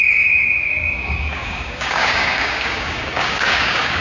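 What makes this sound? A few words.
whistle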